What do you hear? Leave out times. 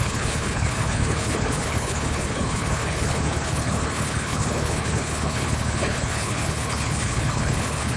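Power unit of a mobile hydraulic scrap-car baler running steadily: a continuous low engine-and-pump hum with even machine noise over it.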